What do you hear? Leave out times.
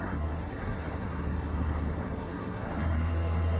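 Two vintage helicopters, a Westland Wessex and a Westland Whirlwind, flying past together overhead.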